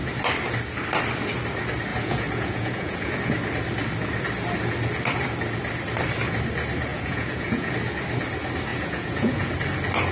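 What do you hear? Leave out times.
A knife cutting a large block of stiff samosa dough, its blade knocking now and then on the wooden board, over a steady engine-like hum.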